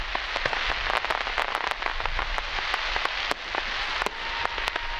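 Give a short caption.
Aerial fireworks display: a dense, continuous crackling of crackle stars over a loud hiss of bursting effects.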